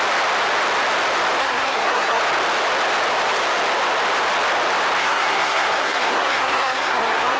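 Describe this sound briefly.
Steady rush of air past the canopy of a Caproni Calif A-21 two-seat glider, heard from inside the cockpit on final approach with no engine running.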